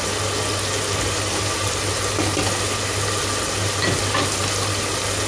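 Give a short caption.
Onion-tomato masala frying steadily in mustard oil in an aluminium pressure cooker, a continuous even sizzle.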